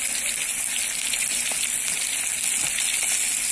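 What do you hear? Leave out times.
Flour-coated fish pieces frying in hot oil in a frying pan over a wood fire: a steady, high sizzle with fine crackling.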